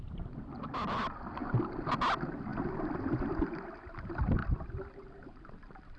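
Muffled rushing and sloshing of seawater heard through a camera held underwater, with two short, sharp splashy bursts about one and two seconds in.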